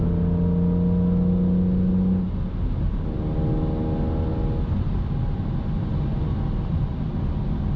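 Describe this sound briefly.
BMW E46 M3's S54 straight-six, fitted with an Eventuri intake and a Status Gruppe muffler, running at highway speed as heard from inside the cabin, with a steady road rumble underneath. Its engine and intake note rises in pitch a couple of times as the car accelerates.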